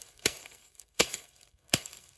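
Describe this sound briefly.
A knife chopping through a bundle of dried reed stalks laid on a log.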